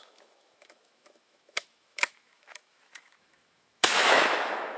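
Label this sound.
shotgun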